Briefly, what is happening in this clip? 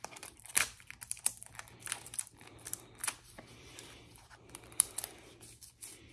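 Plastic wrapping on a toy surprise ball being cut, torn and crinkled.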